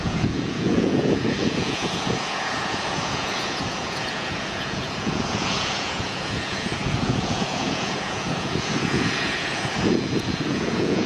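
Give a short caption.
Business jet engines running as a jet lands.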